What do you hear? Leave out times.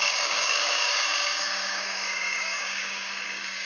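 Large electric scale model helicopter, a Vario SA-341/342 Gazelle with a 2.36 m main rotor, flying past low: a steady electric motor and rotor whine with a rushing hiss.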